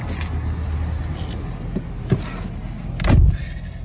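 2019 Subaru Crosstrek's flat-four engine idling steadily, then a short knock and, about three seconds in, the heavy thud of a car door shutting. The sound is muffled afterwards.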